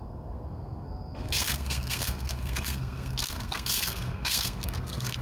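Footsteps crunching on dry ground outdoors, an irregular run of crackly steps starting about a second in, over a low rumble.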